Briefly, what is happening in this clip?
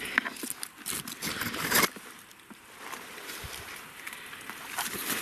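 Dry grass and undergrowth rustling and crackling in irregular bursts, with small sharp snaps, as mushrooms are cut with a knife and picked from the grass.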